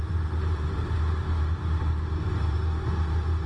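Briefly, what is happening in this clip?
Steady low road and engine rumble heard from inside a car cabin while driving on the highway, with faint rising tones in the first part as the vehicle speeds up.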